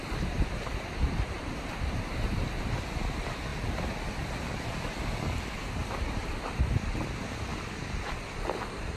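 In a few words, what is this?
wind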